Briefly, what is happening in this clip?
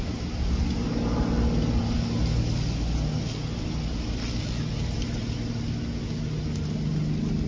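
A steady low rumble like distant traffic, with a few faint sharp clicks from handling the ties and pruners.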